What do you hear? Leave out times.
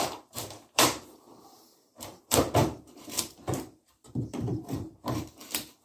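Steel crowbar levering up old wooden floorboards: irregular cracks, creaks and knocks of wood and metal.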